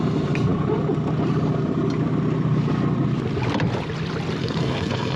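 Small boat's outboard motor running steadily at low speed, a continuous even hum. A single sharp knock about three and a half seconds in.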